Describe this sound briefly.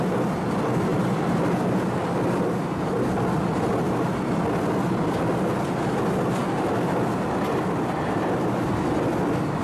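Long container freight train passing close by at high speed.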